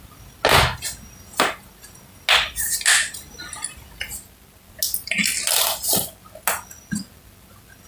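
A scattering of short, sharp clicks and crackles close to the microphone, coming irregularly in two bunches with gaps between.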